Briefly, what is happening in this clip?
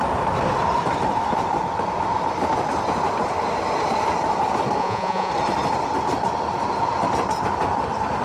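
Narrow-gauge steam train passing close by.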